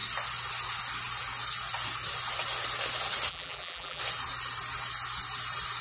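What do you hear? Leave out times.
Potato slices deep-frying in hot oil.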